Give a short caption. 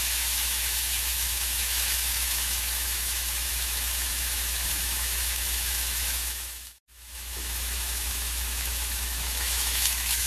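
Marinated chicken breast pieces sizzling steadily as they fry in hot oil in a pan.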